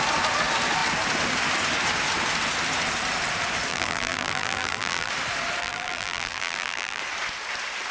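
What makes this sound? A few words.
audience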